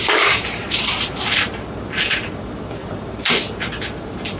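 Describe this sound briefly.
A whole walnut in its shell batted by kittens across a tiled floor, knocking and rolling in irregular clicks and scrapes, with three louder knocks spread through.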